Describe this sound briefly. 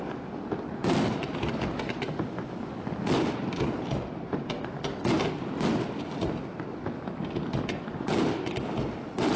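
Fireworks display going off.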